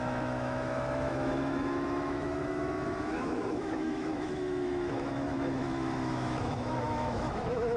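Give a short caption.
Prost Formula 1 car's V10 engine running hard.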